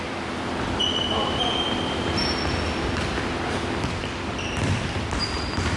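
Basketball sneakers squeaking on a polished wooden gym floor: several short, high-pitched squeaks scattered throughout, each lasting under a second. A basketball bounces underneath, with the echo of a large hall.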